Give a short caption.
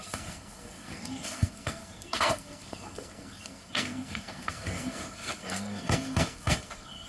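Long wooden paddle knocking sharply against the rim of a large metal cooking pot of boiling pig feed as it is stirred.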